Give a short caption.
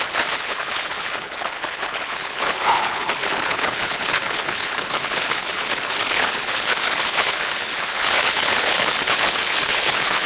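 Steady dense crackling and rattling from a bicycle-mounted camera jolting over the road surface while riding, mixed with wind rush on the microphone.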